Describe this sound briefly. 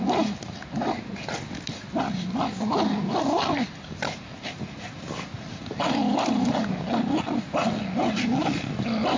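Three Jack Russell terriers growling almost without pause while they pull at the same object in a tug-of-war, the growls rising and falling in irregular bursts.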